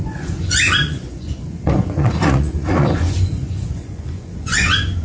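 Handling of a glass bottle and plant cutting: a few sharp knocks about two seconds in, and two short high-pitched sounds near the start and again near the end, over a steady low hum.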